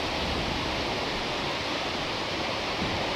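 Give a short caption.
A steady, even hiss like rain or rushing water.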